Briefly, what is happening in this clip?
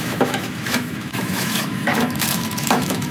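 Plastic parts bag crinkling and rustling as it is handled and torn open, mixed with cardboard box handling and small knocks on the table.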